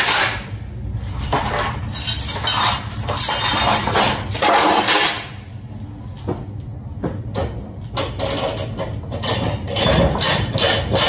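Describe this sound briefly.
Load chains clinking and rattling in repeated bursts as they are unhooked from the coils on a flatbed trailer.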